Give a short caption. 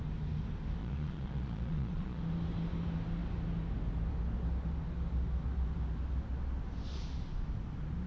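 Wind rumbling on the microphone outdoors, a steady low roar.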